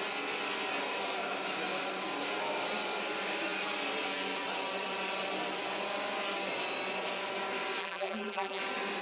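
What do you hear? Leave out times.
DJI Phantom 4 quadcopter hovering, its four motors and propellers giving a steady, many-toned buzzing whine.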